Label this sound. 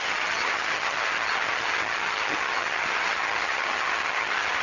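applause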